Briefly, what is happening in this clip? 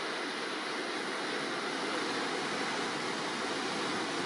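Loud, steady rush of a river in flood pouring over rocks and small falls as white-water rapids.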